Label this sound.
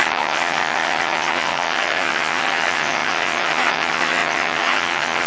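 crowd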